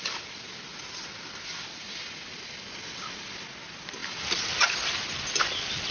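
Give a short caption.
Chicken curry with cluster beans sizzling in a steel kadai, with a metal spatula scraping and knocking against the pan as it is stirred.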